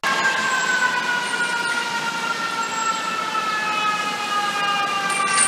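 Fire truck's mechanical siren winding down in one long, slowly falling wail over street traffic noise. The sound breaks off for a moment just after the start.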